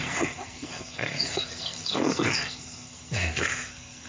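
Puppy growling in short bursts, about four, while tugging on a toy in play, the loudest a little after two seconds in.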